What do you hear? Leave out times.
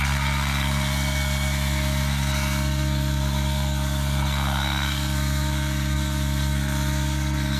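Align T-Rex 700E electric RC helicopter in low flight.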